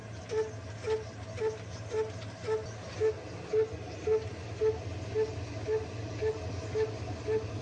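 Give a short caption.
Old Ruston Hornsby diesel engine running slow and steady under load, driving a stone flour mill.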